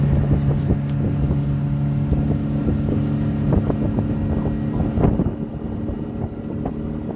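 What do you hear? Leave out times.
Small motorboat's engine idling steadily.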